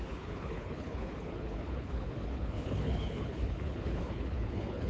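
Steady low rumble of outdoor city ambience with vehicle noise, growing a little louder about two seconds in.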